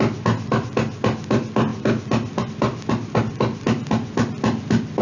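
Fingertips tapping steadily on the side of the ribcage under a raised arm, through a sweater, about five light taps a second: the under-arm point of an EFT tapping round.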